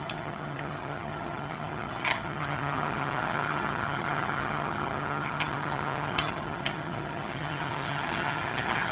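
A few sharp little clicks of small metal tools and plastic parts being handled in a precision screwdriver kit's plastic case, over a steady background hum.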